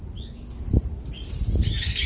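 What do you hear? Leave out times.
Small songbirds giving sharp, repeated chirps, with wing flutters as they fly in and out.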